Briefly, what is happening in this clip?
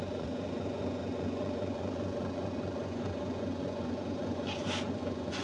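Washing machine motor running with a steady, even hum that keeps one pitch throughout.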